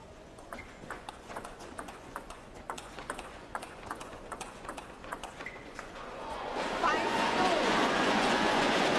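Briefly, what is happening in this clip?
Table tennis rally.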